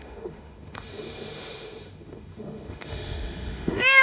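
Tabby-and-white cat breathing faintly against an arm, then one short meow near the end that rises and falls in pitch.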